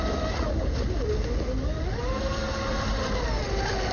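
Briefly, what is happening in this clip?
Deltaforce Vortex 34 RC hydroplane's motor whining as it runs on the water.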